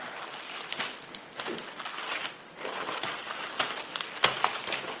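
Plastic cling film crinkling and rustling as gloved hands stretch and press it over a soap mould, with a few sharp crackles.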